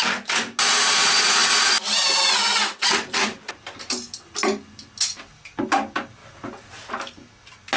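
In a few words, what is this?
drill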